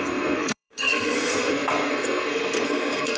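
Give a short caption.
Steady noise of heavy rain, with a few faint light clicks through it.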